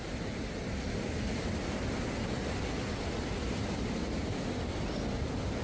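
Small waves breaking and washing up a sandy beach: a steady rush of surf over a strong low rumble.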